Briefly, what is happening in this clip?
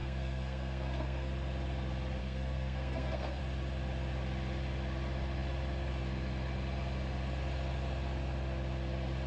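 Vermeer CTX160 mini track loader's engine running at a steady, unchanging speed while the machine works a stump with its stump bucket.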